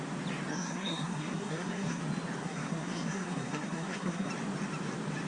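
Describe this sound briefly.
Distant geese honking over a steady low background hum, with short high bird chirps now and then.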